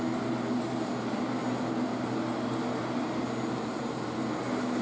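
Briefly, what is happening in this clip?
Steady hum and rushing air of a restroom's ventilation system, even in level, with a low constant hum and some wavering tones above it.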